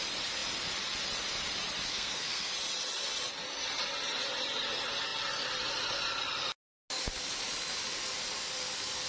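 Electric abrasive cut-off saw (chop saw) grinding through metal aftermarket motorcycle exhaust pipes, a steady harsh grinding hiss. It breaks off for a moment about three quarters of the way through.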